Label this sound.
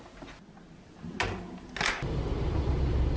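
door, train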